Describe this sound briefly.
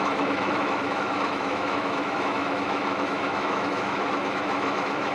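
Archdale milling machine running its spindle at a low speed of 235 rpm: a steady mechanical hum with a higher whine over it from the motor and spindle gearbox. This is the first run on freshly fitted taper roller spindle bearings, and it turns freely without binding.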